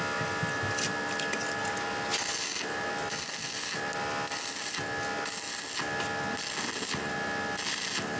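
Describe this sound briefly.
Stick-welding arc from a DC inverter MMA welder laying short tack welds.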